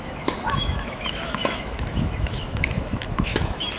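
Scattered light taps and knocks of tennis balls bouncing and footsteps on a hard court, over a low uneven rumble.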